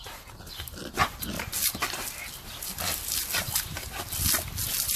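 A young Rottweiler making short, irregular sounds as it jumps and snaps at the spray from a garden hose.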